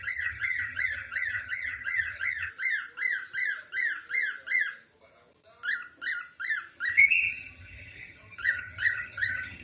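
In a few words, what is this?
cockatiel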